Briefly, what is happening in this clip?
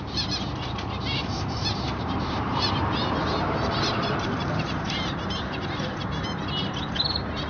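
Small aviary birds, budgerigar-like parrots and finches, chirping and twittering continuously in many short calls, with a few sharp flutters of wings, over a low steady hum.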